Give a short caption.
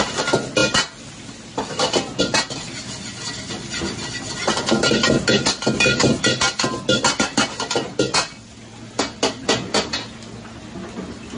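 Metal ladle clanking and scraping against a wok as fried rice is stir-fried, in clusters of quick strikes with pauses between them, over a steady sizzle.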